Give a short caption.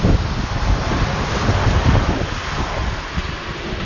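Wind buffeting the microphone in a low, uneven rumble, with surf washing on the shore behind it.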